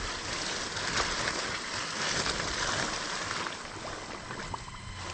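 Mountain bike rolling along a wet, muddy, grassy trail: the tyres swish through grass and mud under a steady rushing noise, with wind buffeting the microphone as an uneven low rumble. It gets a little quieter about three and a half seconds in, with a few faint ticks from the bike.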